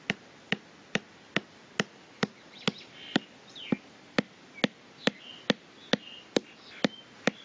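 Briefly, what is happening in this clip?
Small birds chirping.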